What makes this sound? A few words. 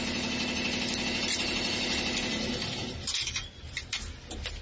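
CNC router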